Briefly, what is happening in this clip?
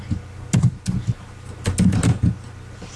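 Typing on a computer keyboard.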